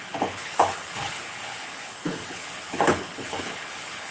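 Wooden spatula stirring a thick onion-garlic masala paste in a frying pan, scraping against the pan about five times, over a soft steady sizzle of the paste frying in oil.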